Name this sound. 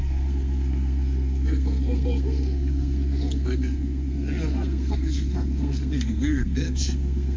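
car engine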